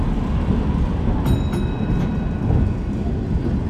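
A 1921 Wellington double-saloon electric tram running past on the next track, a steady rumble of wheels on rail. About a second in come a couple of sharp metallic clicks with a brief ring.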